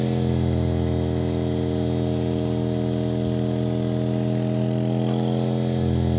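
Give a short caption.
Corded massage gun running at a steady, unchanging pitch with a hum, its head worked against the muscles of a person's upper back and shoulder to loosen them.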